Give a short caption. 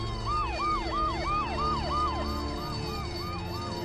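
Several police car sirens sounding together at different pitches in a slow rising-and-falling wail.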